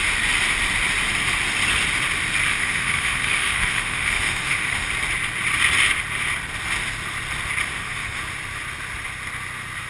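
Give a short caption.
Wind rushing over the microphone of a camera riding on a moving motorbike, with the bike's engine and road noise underneath.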